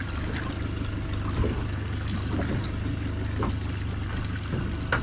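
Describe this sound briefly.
Water trickling and splashing against a fibreglass boat hull, over a steady low rumble, with scattered small knocks from handling gear on deck.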